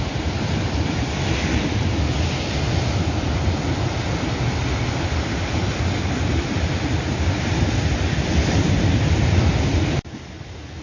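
Wind buffeting the microphone over the steady wash of sea and surf. The sound drops abruptly to a quieter wash about nine and a half seconds in.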